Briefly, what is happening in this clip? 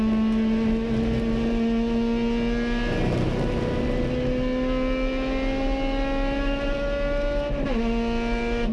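Honda B18 four-cylinder race engine of an EG Civic, heard from inside the cabin under full throttle.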